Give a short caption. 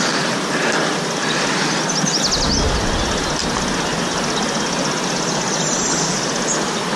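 Steady rush of a shallow, rippling stream.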